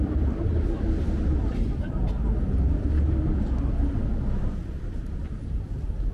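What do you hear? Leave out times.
Night-time city street ambience.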